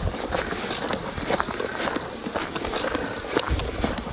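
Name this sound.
footsteps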